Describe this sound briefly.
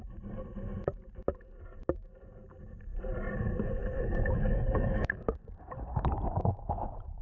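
Muffled water swirling and knocking, heard through a camera held under water in its waterproof housing.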